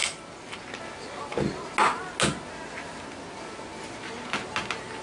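Sharp clicks of a small neodymium magnet against the steel blade of a carving gouge as it is levered out of its hole in a wooden branch: one click about a third of half a second in, a louder pair around one and a half seconds in, half a second apart, and a few faint ticks later on.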